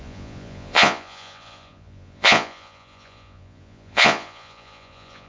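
Classic Army PX9 airsoft electric gun firing three single semi-auto shots, about a second and a half apart. Each shot is followed by a ringing from the gearbox spring that fades over about a second, a very strong spring reverberation.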